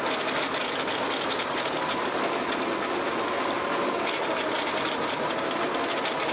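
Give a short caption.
Tractor engine running under load, driving a PTO rotary tiller that churns grass into the soil: a steady mechanical din with a faint, slightly wavering whine.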